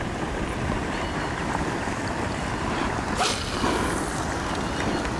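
Steady wind noise on the microphone, with one sharp swish about three seconds in as a spinning rod is whipped forward in a cast.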